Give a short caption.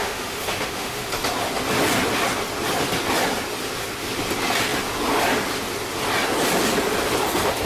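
Express train running on the line, its wheels clacking over the rail joints against a steady loud rumble.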